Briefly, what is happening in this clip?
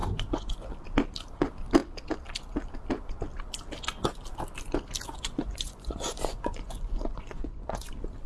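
Close-miked eating of noodles: slurping strands in with several louder slurps, and chewing with many small wet mouth clicks.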